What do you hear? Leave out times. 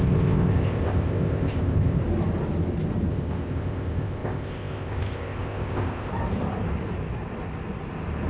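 Low rumble of a moving vehicle heard from inside.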